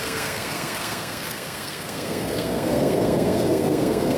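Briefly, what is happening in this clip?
Steady rain with rolling thunder.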